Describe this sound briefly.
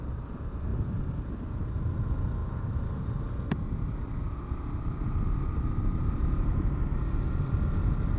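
Kawasaki KLR650 single-cylinder engine running under way, largely covered by heavy wind noise on the microphone.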